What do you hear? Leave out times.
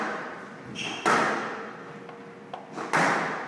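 Squash ball being struck back and forth in a rally.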